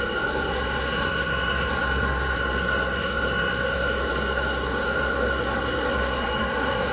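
70mai portable car air compressor running steadily with an even electric hum, pumping up a collapsible space-saver spare tyre.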